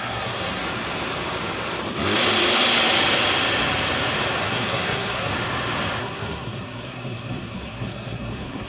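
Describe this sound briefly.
Corvette V8 engine running hard and accelerating.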